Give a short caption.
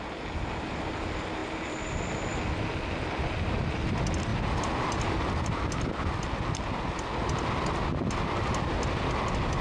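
Wind buffeting the microphone over the road noise of a vehicle moving along a paved road, growing steadily louder as it picks up speed, with scattered light clicks.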